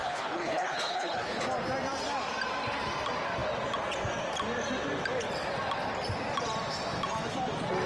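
Basketball bouncing on a hardwood gym floor in an even rhythm, about one and a half bounces a second, starting about two and a half seconds in, over the chatter of many voices in the gym.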